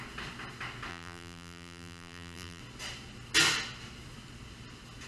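Handling noise from tying a stuffed porchetta roll with twine on a stainless steel table: a few faint scuffs early, then one short loud clatter about three and a half seconds in, over a steady low kitchen hum.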